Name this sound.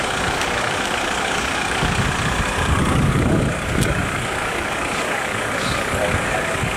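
road traffic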